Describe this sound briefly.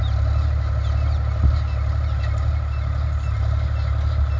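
Sonalika tractor's diesel engine running steadily under load while pulling a disc harrow through the soil, with a deep low hum. It fades gradually as the tractor moves away.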